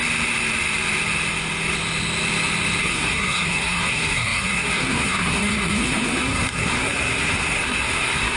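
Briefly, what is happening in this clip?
Sport motorcycle at track speed heard from a camera mounted on the bike: heavy wind rush over the microphone with the engine running underneath.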